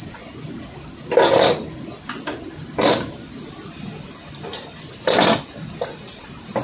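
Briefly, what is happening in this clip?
Water poured and sloshing in a cooking pot from a small plastic bowl.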